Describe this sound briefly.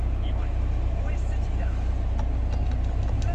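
Engine idling inside the cabin of a 2013 Hyundai Santa Fe, a steady low hum.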